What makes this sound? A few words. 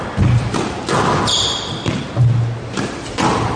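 squash ball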